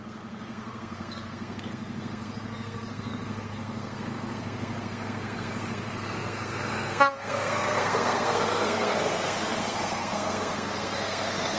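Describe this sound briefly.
InterCity 125 HST passing at speed: the diesel engine of the leading Class 43 power car hums louder as it approaches.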